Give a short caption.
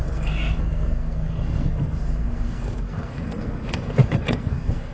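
Car engine running, heard from inside the cabin as a steady low hum, with a few sharp clicks and knocks.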